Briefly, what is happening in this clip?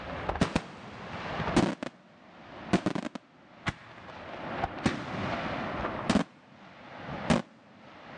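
Aerial firework shells bursting overhead.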